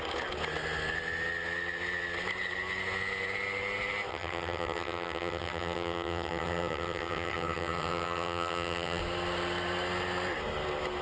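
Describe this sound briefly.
Moped engine running while riding, its note dropping as the throttle eases off and climbing again several times, with a steady rush of wind and road noise.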